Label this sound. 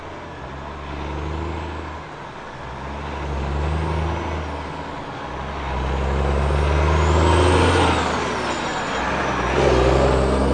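truck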